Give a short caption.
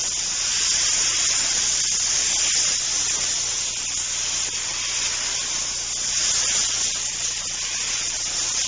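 Air-powered grinder cutting into stone.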